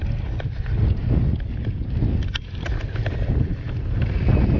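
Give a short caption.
Wind noise on a bike-mounted camera's microphone and the rumble of a mountain bike riding fast over a dry dirt trail, with frequent sharp clicks and knocks as the bike rattles over bumps and stones.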